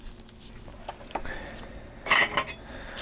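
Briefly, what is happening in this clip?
Small hard clicks and metallic clinks of hand tools and parts being picked up and set down on a workbench.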